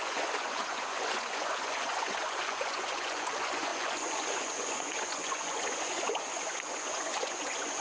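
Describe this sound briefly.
Shallow stream running and babbling over rocks, a steady rushing trickle of water.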